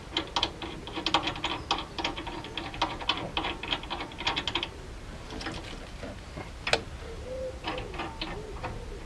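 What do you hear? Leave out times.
Hand ratchet clicking in runs of quick, even ticks, with a few sharper metal knocks and clinks, as the forcing screw of a screw-type ball joint splitter is wound in against an MGF/MG TF's front upper ball joint.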